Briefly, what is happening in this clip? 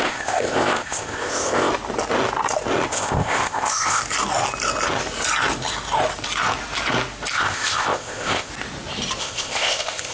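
Frozen ice being bitten and chewed: a run of sharp, irregular crunches.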